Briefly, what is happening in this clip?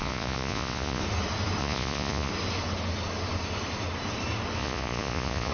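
Train rolling by: a steady, loud rumble of wheels on rails.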